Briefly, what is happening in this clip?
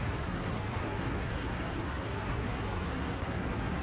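Loud, steady rush of wind blasting across the microphone of a jumper's camera during a tracking-suit BASE flight at freefall speed.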